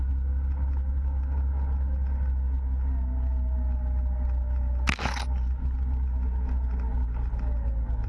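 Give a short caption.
Side-by-side UTV's engine running steadily under way, heard on board as a heavy low hum with a fainter whine that rises and falls in pitch.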